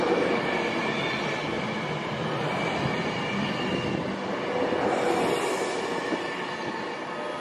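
Class 390 Pendolino electric train running past close by: a continuous rush of wheels on rail with faint steady tones above it.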